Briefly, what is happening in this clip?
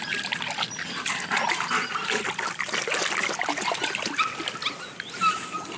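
Alaskan Malamute puppy whimpering in a few short high cries.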